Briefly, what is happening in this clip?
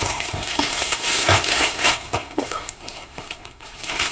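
Packaging being handled in a cardboard box.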